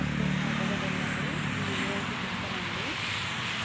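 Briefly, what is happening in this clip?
Road traffic.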